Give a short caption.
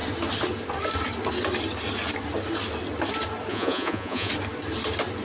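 Hand tossing wet, spice-coated raw potato slices in a steel bowl: irregular soft squelches and small clicks as the slices slap together and against the bowl.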